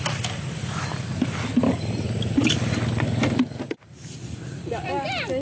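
Small motorcycle engine idling with a steady low hum and a few light knocks. The hum cuts off abruptly about four seconds in.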